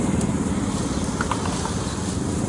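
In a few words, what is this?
motorbike traffic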